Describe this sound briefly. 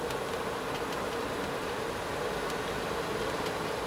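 Car cabin noise while driving at a steady speed: engine and tyre noise with a steady low drone.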